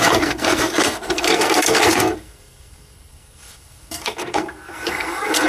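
Videocassette recorder mechanism loading a tape: a loud mechanical clattering for about two and a half seconds, then after a short pause a few sharp clicks and a fainter whirring hiss as playback starts.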